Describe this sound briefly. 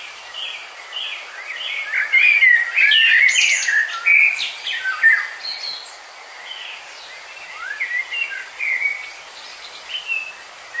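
Small birds chirping and calling in quick, overlapping phrases, busiest in a few clusters, over a steady faint hiss.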